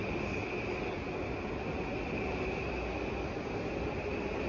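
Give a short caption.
Metro-North M8 electric multiple unit pulling out of the station and gathering speed past the platform: a steady rumble of wheels on rail, with a high whine held through most of the passage.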